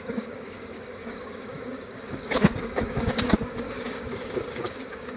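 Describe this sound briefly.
A clustered swarm of honey bees buzzing in a steady, dense hum. A few sharp knocks cut through it.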